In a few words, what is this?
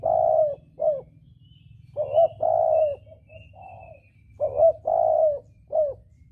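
dove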